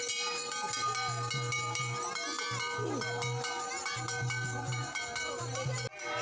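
Metal bells ringing continuously, many overlapping ringing tones, amid a crowd's voices and a low on-and-off hum; the sound dips briefly about six seconds in.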